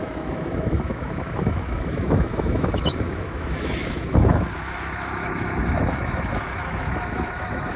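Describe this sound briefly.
Domestic chickens clucking, with a rooster crowing.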